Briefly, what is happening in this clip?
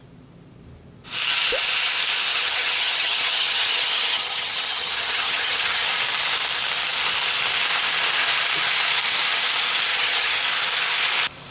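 Food frying in a hot oiled nonstick pan.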